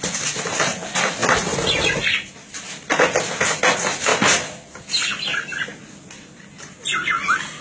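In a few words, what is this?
budgie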